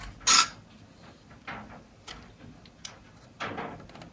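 Small carved wooden parts of a model helicopter knocking and clicking against each other as they are handled and fitted: a sharp knock about half a second in, then scattered light clicks.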